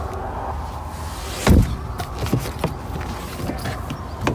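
One dull thump about two seconds in, with a few light clicks and knocks from the rear-seat fittings of a car's cabin being handled, over a low steady hum.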